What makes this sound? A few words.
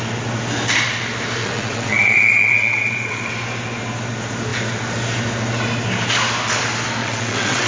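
whistle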